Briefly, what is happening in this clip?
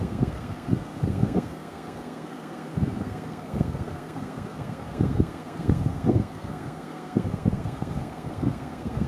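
Irregular low rumbling gusts over a faint steady hum, like air buffeting the microphone.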